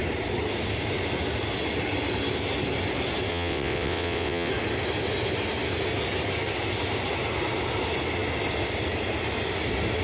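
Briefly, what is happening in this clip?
A freight train of silo wagons behind an electric locomotive rushes past at close range.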